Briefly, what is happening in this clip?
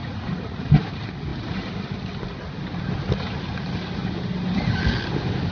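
Wind buffeting the microphone over water washing against a grounded boat's hull, with a few sharp knocks.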